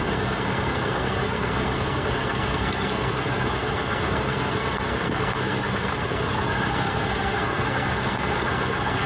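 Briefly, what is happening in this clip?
An engine running steadily.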